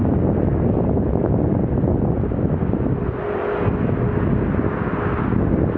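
Motorway traffic crossing a viaduct: a steady rush of cars and trucks heard from a distance, with wind rumbling on the microphone. About halfway through, a passing vehicle swells a little louder, with a faint steady hum for a couple of seconds.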